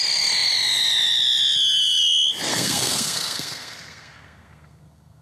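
Blackboxx Feuerteufel whistling spinner firework rising: a loud whistle starts suddenly and slides slowly down in pitch for nearly three seconds. It then cuts off into a rushing hiss that fades away over about two seconds.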